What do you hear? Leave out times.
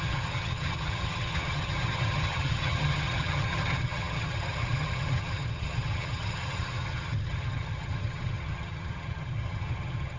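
Mercedes-Benz C280 engine running at track speed, heard from inside the cabin as a steady low drone mixed with road and wind noise.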